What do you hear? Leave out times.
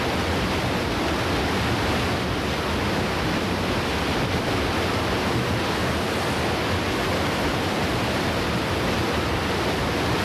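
Steady, loud rushing of a muddy river's flowing water, unbroken throughout.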